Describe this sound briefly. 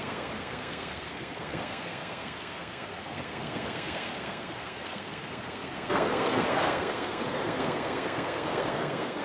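Sea surf washing against a rocky shore, mixed with wind, as a steady rushing noise.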